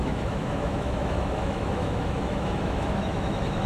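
Steady low rumble of a train at a level crossing.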